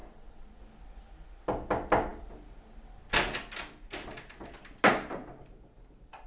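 Knocks and thuds on a wooden door: three near one and a half seconds in and several more a second later. The loudest bang, about four and a half seconds in, comes as the door is pushed open.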